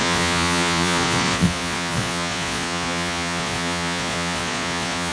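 Rushing water of the Kuang Si Falls' limestone cascades: a steady hiss of falling water. It is brighter and a little louder for about the first second and a half, then drops slightly and stays even.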